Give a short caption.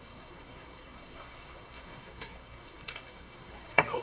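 Handling noise from connecting a test lead and working test equipment.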